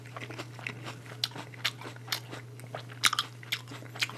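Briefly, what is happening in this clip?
Close-up chewing of a firm raw apple: irregular wet crunches as the flesh is bitten and chewed.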